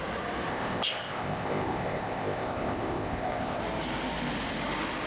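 A city bus driving past close by in street traffic, its engine running with road noise; the engine grows louder from about two seconds in as the bus draws level.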